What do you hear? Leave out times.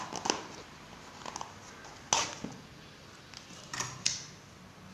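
Fabric rustling as the pouch is handled and turned under the presser foot of the stopped sewing machine.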